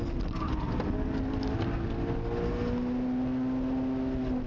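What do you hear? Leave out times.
Modified Subaru BRZ's flat-four engine, heard from inside the cabin, revving high under hard driving, its pitch rising and falling with throttle and cornering.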